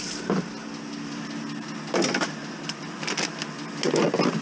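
Bottles and containers clattering as they are handled in a curbside recycling box: a knock about half a second in, a sharper one just after two seconds, and a longer rattle near the end, over a steady low hum.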